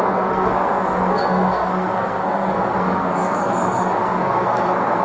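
Small birds chirping faintly: one short call about a second in, then a quick run of four high chirps a little past the middle. Behind them is a steady rush of background noise with a low hum.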